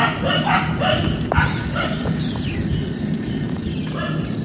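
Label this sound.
dog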